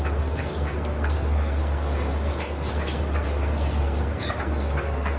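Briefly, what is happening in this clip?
Birds calling: a scattered run of short, high chirps and sharp whistles, some sweeping in pitch, over a low steady hum.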